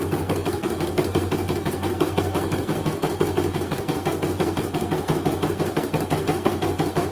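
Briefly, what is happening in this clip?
CNY computerized embroidery machine stitching a design: a rapid, steady run of needle strokes.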